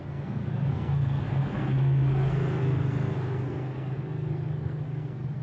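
A motor vehicle's engine rumbling, low-pitched and steady, swelling to its loudest about two seconds in and then easing off.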